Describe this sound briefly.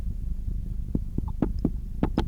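Chalk writing on a blackboard.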